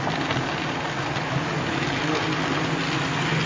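HO-scale model train running on the layout: a steady mechanical hum and rolling wheel noise that grows slightly louder as the train approaches.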